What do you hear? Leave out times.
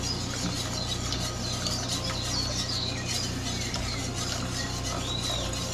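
Wire whisk beating a thin milk, flour and sugar mixture in a stainless steel saucepan: steady quick scraping and light clicking of the wires against the pan, over a steady low hum.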